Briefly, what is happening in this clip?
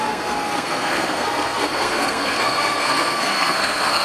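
Industrial drum wood chipper running, a steady dense mechanical rush with thin high-pitched whines over it.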